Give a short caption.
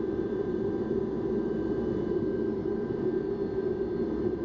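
Cabin noise of a Tupolev Tu-154B taxiing, its three rear-mounted Kuznetsov NK-8-2U turbofans running at steady low power. A steady rumble with a few faint whining tones over it.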